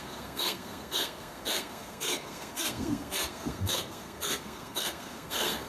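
Kapalabhati pranayama: a rapid, even series of sharp, forceful out-breaths through the nose, about two a second, a dozen or so in all, stopping about five and a half seconds in.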